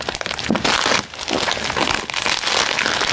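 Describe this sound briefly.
Plastic mailer bag crinkling and rustling as scissors work at it, with sharp irregular clicks.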